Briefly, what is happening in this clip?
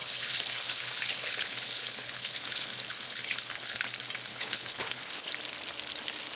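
Breaded chicken-fried steak frying in hot grease in a cast-iron skillet.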